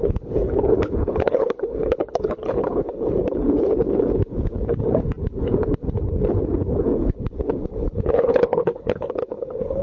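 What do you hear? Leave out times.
Underwater ambience heard through a camera's waterproof housing: a steady muffled rush of water with many small clicks and crackles.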